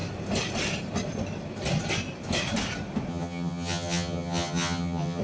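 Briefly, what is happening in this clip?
Bangladesh Railway intercity passenger coaches passing close by, their wheels clacking over the rail joints in a run of sharp clacks, often in quick pairs, over a steady rumble.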